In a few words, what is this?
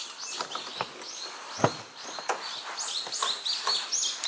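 bird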